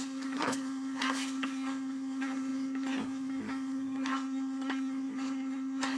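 Footsteps splashing through a shallow river about twice a second, the first two the loudest, over a steady low hum at one pitch. The hiker did not notice the hum on the spot and found it only when editing.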